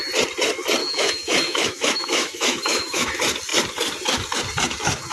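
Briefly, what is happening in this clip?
Bullock-driven iron gear drive turning a flywheel chaff cutter, giving a steady fast rasping, grinding clatter of gears and blades.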